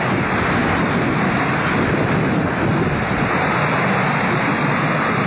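Hurricane wind blowing hard across a camcorder microphone: a steady, even rush of noise.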